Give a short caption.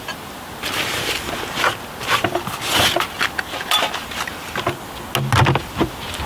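Camping gear being handled and rummaged through: a string of sharp clicks, clinks and knocks with rustling.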